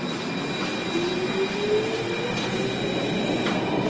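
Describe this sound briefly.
SMRT Circle Line C830 (Alstom Metropolis) metro train pulling away and accelerating, heard from inside the carriage.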